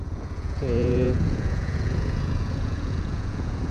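Suzuki GD 110S motorcycle's single-cylinder four-stroke engine running steadily under way, heard from the rider's seat, with a brief vocal sound about a second in.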